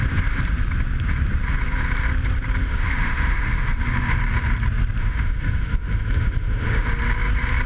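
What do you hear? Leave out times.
Kawasaki Z750's inline-four engine running as the motorcycle is ridden, its pitch rising and falling gently with the throttle, under heavy wind noise on the microphone.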